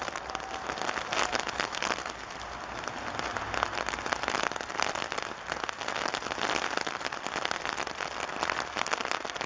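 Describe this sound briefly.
Hailstorm.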